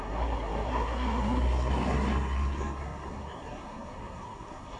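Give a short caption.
A car passing close by the moving bicycle.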